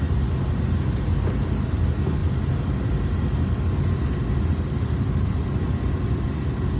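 Air-handling unit's fan running: a steady low rumble with a faint constant hum over it.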